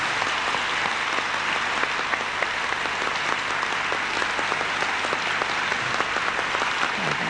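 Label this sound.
applause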